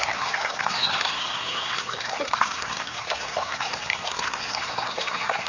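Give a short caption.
Soft, steady trickle of running water, a fine crackle of small splashes and bubbles.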